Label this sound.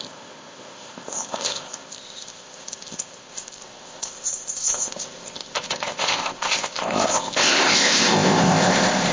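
car keys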